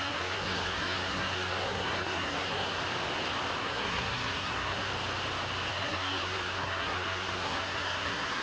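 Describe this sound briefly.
Freefall wind rushing over an action camera's microphone in a tandem skydive.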